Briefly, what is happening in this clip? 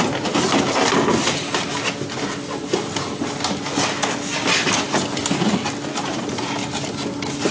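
Rubber ribbed serpentine belt rubbing and scraping against pulleys and engine parts as it is pulled out of the engine bay by hand.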